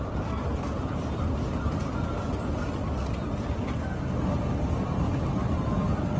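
Poultry-shed manure belt conveyors running, a steady mechanical rumble with chicken muck tumbling off the end of a belt.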